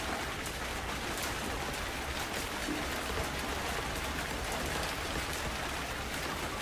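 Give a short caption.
Steady rain falling, an even hiss dotted with many small clicks from individual drops.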